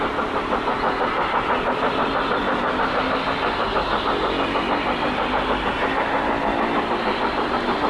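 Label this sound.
steam locomotive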